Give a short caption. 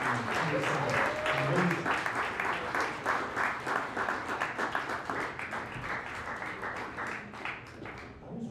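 Audience applauding.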